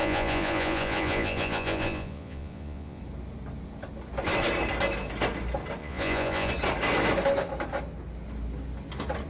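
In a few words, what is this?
hydraulic breaker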